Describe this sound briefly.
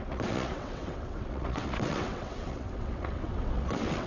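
A box (cake) of aerial fireworks firing shot after shot.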